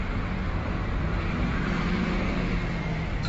Gongzheng Rd., Luodong Township - walking on the Road
walking on the Road, Various shops voices, Traffic Sound